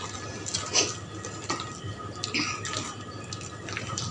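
Hand squeezing and mixing thick urad dal (medu vada) batter with chopped onion and herbs in a steel bowl: faint wet squelches with small, soft clicks.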